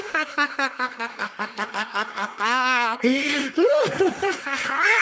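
Maniacal laughter from several voices at once. A fast staccato ha-ha-ha comes first, then from about three seconds in it turns to higher, wavering cackles and squeals.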